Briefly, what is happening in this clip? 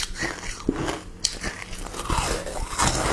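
Person biting and chewing packed shaved ice flavoured with passion fruit juice.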